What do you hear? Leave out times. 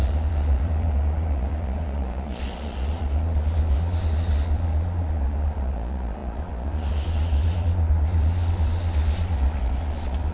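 Diesel locomotives running as a freight train approaches.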